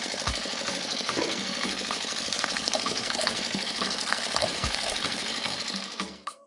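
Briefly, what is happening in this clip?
Small motor of a miniature model engine running, belt-driving a toy fruit crusher with a fast, steady rattle and scattered small knocks, while juice splashes into a cup.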